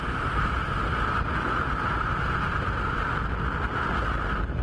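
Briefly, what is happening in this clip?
Skydiving freefall wind rushing over a helmet-mounted camera's microphone: loud and steady.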